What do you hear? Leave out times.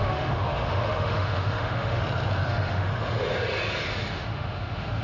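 Loud, deep rumbling roar of the Mirage volcano eruption show.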